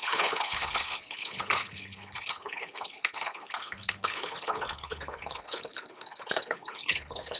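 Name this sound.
pouring water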